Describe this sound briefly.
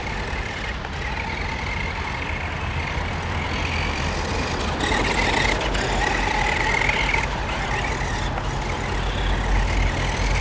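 Brushed electric motor and drivetrain of a Helion Dominus 10SC 1/10 short-course RC truck, whining in surges that rise and fall in pitch as it speeds up and slows down.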